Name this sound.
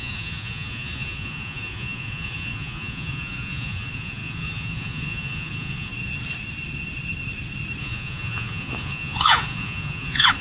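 insects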